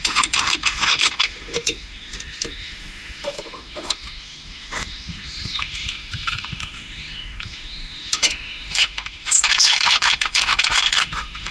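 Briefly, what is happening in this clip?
Small metal camp cookware and stove parts being handled, with scattered light clinks and knocks.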